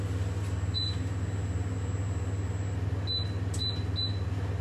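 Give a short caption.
Induction hob touch controls beeping as the settings are pressed.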